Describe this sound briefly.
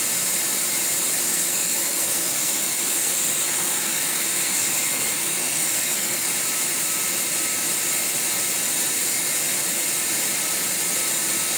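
Boeing 737 Business Jet's twin turbofan engines running steadily at low power: an even rushing hiss with a thin, steady high whine.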